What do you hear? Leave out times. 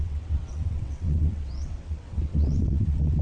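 Wind gusting on the microphone in irregular low rumbles.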